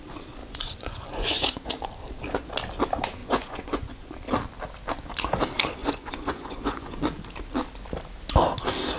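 Close-miked eating of fresh, geotjeori-style spicy cabbage kimchi: wet crunching and chewing of the leaves, mixed with chopsticks pulling and tearing kimchi on the plate, in quick irregular clicks and squelches. The loudest bursts come about one and a half seconds in and again near the end.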